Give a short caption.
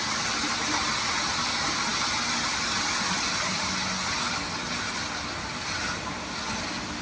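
Z-scale model freight trains running on the layout's track: a faint, steady hiss of tiny wheels and motors.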